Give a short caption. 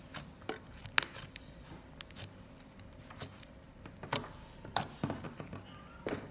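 Green slime with chocolate sprinkles mixed in being kneaded and squeezed by hand, giving irregular sharp clicks and pops.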